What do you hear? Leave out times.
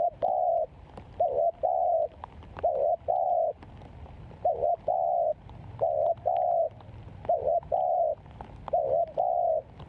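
Spotted dove cooing.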